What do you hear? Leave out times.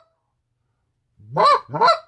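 Next Gen Mr. Big goose call blown in short, clean clucks and honks in a sporadic, uneven rhythm, each note cut off before the next starts, imitating Canada geese on the ground.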